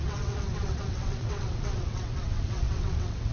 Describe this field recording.
mosquito voando de noite dentro de casa. Fly at home. Night.